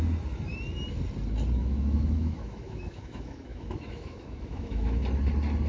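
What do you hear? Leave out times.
Heavy diesel earthmoving machinery running.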